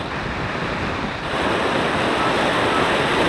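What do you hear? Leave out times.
Airflow buffeting the microphone of a paraglider pilot's point-of-view camera in flight.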